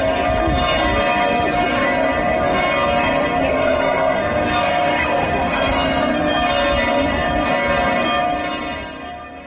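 Church bells pealing together, a dense wash of overlapping ringing tones that fades out over the last two seconds.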